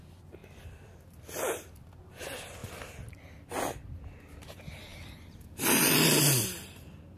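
A person sneezing close to the microphone: a few short sharp breaths, then one loud sneeze near the end with a low falling voice in it.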